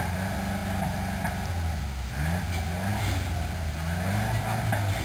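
Lotus Europa's four-cylinder engine idling on the start line, blipped a few times around the middle with short rising revs.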